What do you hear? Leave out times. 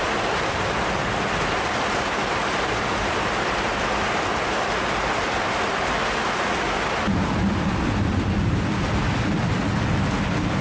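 Heavy rain and wind of a tropical cyclone, a loud steady rushing noise.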